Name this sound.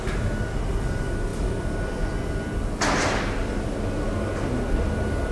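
factory machinery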